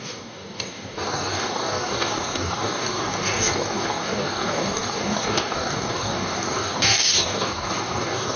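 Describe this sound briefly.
A steel spatula clinking and scraping in a steel bowl as spice-coated fish heads are turned.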